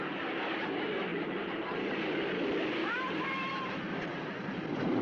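Motorcycle engines running and revving, mixed with voices and studio-audience laughter; the din swells toward the end.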